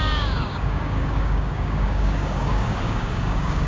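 Steady road-traffic rumble from passing vehicles, with a brief falling tone in the first second.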